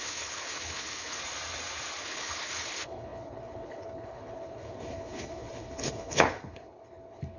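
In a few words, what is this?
knife chopping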